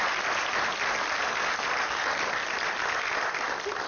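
Audience applauding steadily, then dying away about four seconds in.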